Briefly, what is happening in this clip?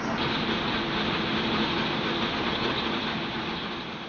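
Engines of a column of tracked armoured vehicles running steadily, with a dense mechanical clatter.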